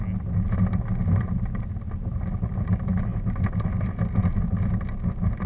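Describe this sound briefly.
Steady low rumble of wind and travel noise on the microphone of a camera moving along a forest path, with a faint steady hum underneath.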